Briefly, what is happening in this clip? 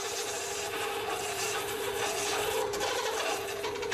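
Cast Alumilite resin being hollowed on a lathe: the hollowing tool scrapes in spells over the steady hum of the spinning lathe.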